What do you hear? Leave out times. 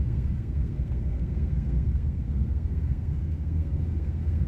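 Airliner cabin noise as the plane rolls along a runway: a steady low rumble of engines and rolling, with a few faint steady whining tones above it.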